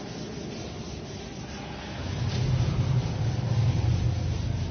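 Cloth wiping chalk off a chalkboard: a steady rubbing that gets louder about halfway through as the board is scrubbed harder.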